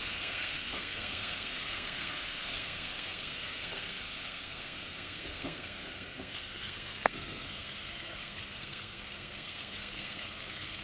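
Spinach purée sizzling in a hot frying pan as it is stirred into fried spices with a silicone spatula, the steady sizzle slowly dying down. A single sharp tap sounds about seven seconds in.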